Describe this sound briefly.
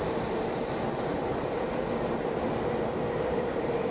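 Tobu 9050 series electric train running underground: a steady rumble of wheels on rail with a whine from the motors and gears.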